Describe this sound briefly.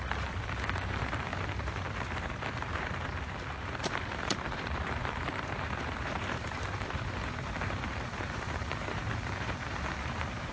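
Steady rain falling on wet pavement, a constant hiss with many small drop ticks.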